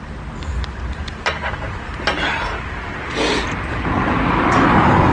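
Steady low rumble of distant road traffic, with a couple of small sharp clicks, and rustling that grows louder from about halfway through.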